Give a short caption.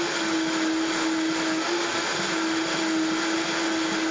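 Vitamix blender motor running on high while blending hummus.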